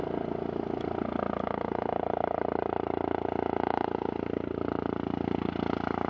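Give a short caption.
Airbus H135 twin-turbine helicopter approaching to land: a steady rotor beat with a continuous whine, growing gradually louder as it comes closer.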